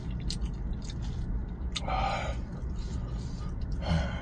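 Mouth sounds of a man eating hot cup noodles: two short breathy puffs, about two seconds apart, with quiet eating noises over a steady low hum.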